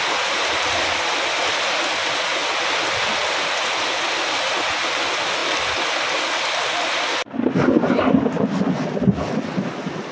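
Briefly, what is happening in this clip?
Heavy rain pouring down steadily on a street and rooftops, a dense even hiss.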